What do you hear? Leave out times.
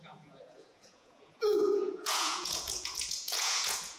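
Saman dancers clapping in unison.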